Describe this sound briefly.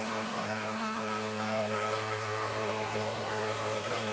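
An engine running at a steady speed, loud and droning, its pitch dipping briefly several times.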